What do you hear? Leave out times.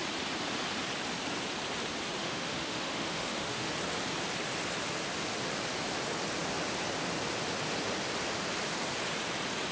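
Storm floodwater rushing in a steady, unbroken torrent, swollen by days of torrential rain.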